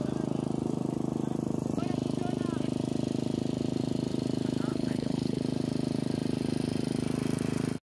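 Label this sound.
lawn mower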